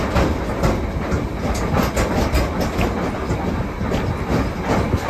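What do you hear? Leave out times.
Forged steel hammer heads clinking and knocking against each other as they are stacked by hand, many irregular sharp clinks over a steady rumbling noise.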